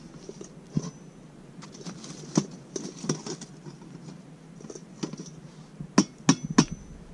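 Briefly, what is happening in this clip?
Metal lid lifter clinking and scraping on a camp oven lid as hot coals are worked off it: a scatter of sharp clinks and light rattles.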